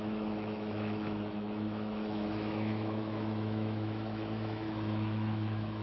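Black & Decker electric lawn mower running steadily as it is pushed across the lawn cutting grass: a constant motor hum with a whine above it.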